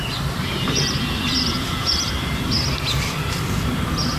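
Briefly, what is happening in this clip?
Outdoor ambience.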